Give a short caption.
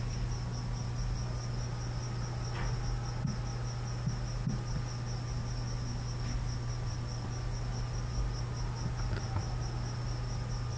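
A steady high-pitched pulsing trill over a low steady hum.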